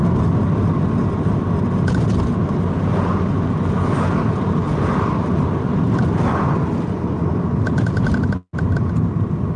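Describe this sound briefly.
Car cabin noise while driving: a steady low engine and tyre rumble.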